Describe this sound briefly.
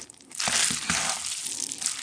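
Chopsticks mixing naengmyeon noodles through a thick spicy sauce in a bowl.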